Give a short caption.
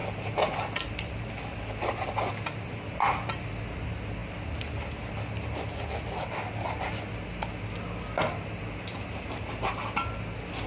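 Cleaver cutting raw beef into small pieces on a round wooden chopping board: irregular soft taps and knocks of the blade on the wood.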